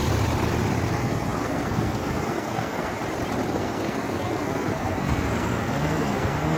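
Steady rush of floodwater flowing fast across a road.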